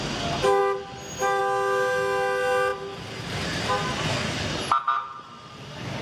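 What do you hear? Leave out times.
Busy street traffic with slow-moving cars and people talking nearby.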